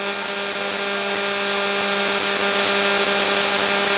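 Steady electrical hum: a low pitched buzz with many even overtones, slowly growing a little louder.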